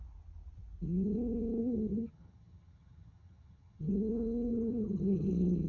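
Injured calico cat giving two low, drawn-out moaning growls, the second one longer; a warning that the owner takes to mean 'don't come near me, it hurts right now.'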